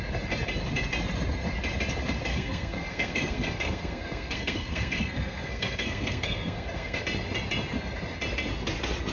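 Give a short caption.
Freight train wagons rolling past close by, a loud, steady rumble with wheels clacking over the rail joints.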